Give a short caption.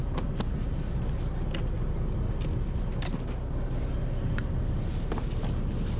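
Fishing boat's engine running with a steady low drone, with scattered sharp clicks of plastic tackle boxes and lures being handled close by.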